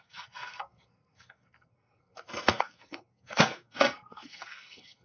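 Cardstock rustling as it is slid into a We R Memory Keepers Lucky 8 paper punch, then three sharp clacks as the punch is pressed down with both hands and cuts the paper, followed by more paper rustling.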